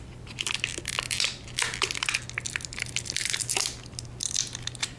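Thin clear plastic bag crinkling and crackling in the hands as a small plastic figure is worked out of it, in irregular rustles.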